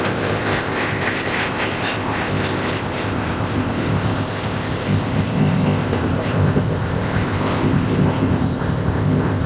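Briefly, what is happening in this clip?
A freight train's double-stack container well cars rolling past close by, a steady rumble with the clack of wheels over the rail joints.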